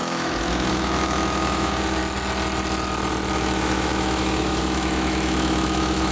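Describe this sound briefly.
A few clicks.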